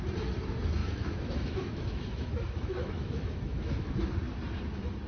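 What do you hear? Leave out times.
Covered hopper and tank cars of a CSX mixed freight train rolling past close by, their steel wheels running steadily on the rails.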